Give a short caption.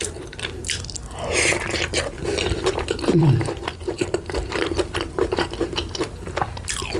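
Close-miked chewing and wet mouth sounds of a person eating boiled cocoyam with pepper dip and dried mackerel by hand, with many small smacks and clicks.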